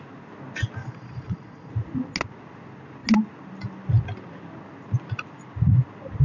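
Computer mouse clicking: two sharp clicks about a second apart, with a few fainter ticks and soft knocks around them.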